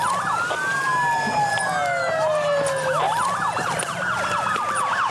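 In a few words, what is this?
police siren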